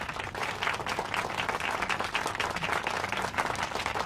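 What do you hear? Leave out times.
Audience applauding, many hands clapping.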